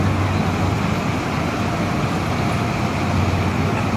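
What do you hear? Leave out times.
Steady low rumble of city traffic, even throughout with no distinct events.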